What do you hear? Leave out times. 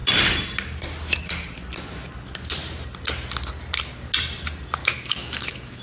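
Slime being pulled out of a bear-shaped plastic container.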